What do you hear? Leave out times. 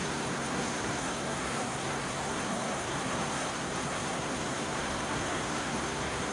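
Burmeister & Wain seven-cylinder two-stroke marine diesel (DM742 VT2 BF90) running steadily: a loud, unbroken engine-room din, heard close to the engine's valve gear.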